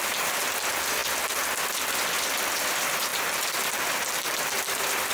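Steady rain: an even hiss with many individual drops ticking through it.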